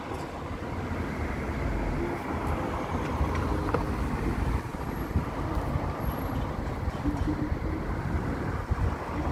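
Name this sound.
ambient noise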